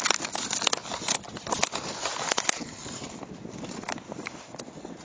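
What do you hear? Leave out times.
Paper wrapper crinkling and rustling as it is pulled open and a 3D-printed plastic popsicle is slid out.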